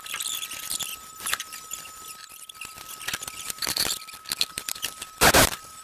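Sped-up time-lapse sound of work on a furnace: a rapid run of clicks, taps and chirpy squeaks over a thin steady high tone, with one loud clatter about five and a half seconds in.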